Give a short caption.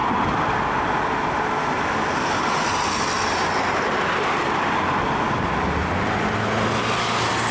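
Fire engine responding: its engine runs under street noise.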